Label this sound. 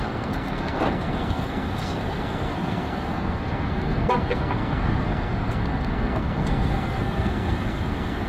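car engine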